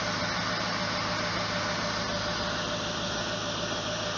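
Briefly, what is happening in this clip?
Chevrolet Suburban's engine idling steadily close by, a constant hum and rush.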